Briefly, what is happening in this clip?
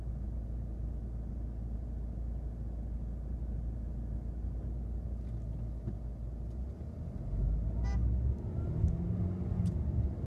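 Car engine and road noise heard from inside the car: a low steady rumble while stopped in traffic.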